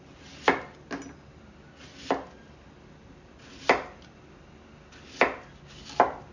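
Kitchen knife slicing a zucchini into rounds on a wooden cutting board: seven unhurried chops, each a sharp knock of the blade through the vegetable onto the board, about one every second or so.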